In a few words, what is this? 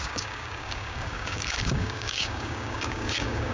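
clicks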